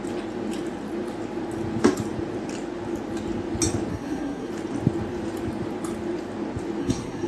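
Rice and moong dal being mixed by hand and eaten off a steel plate: wet squishing of the food, with light clicks of fingers and food against the plate, the sharpest about two seconds in. A steady low hum runs underneath.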